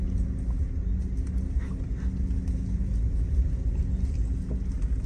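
Low, steady rumble of a car moving at a crawl: engine hum and road noise.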